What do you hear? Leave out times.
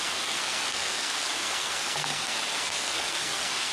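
Steady rushing hiss of river rapids mixed with falling rain, with a few faint short knocks scattered through it.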